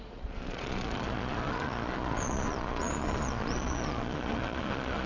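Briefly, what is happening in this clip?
City street traffic.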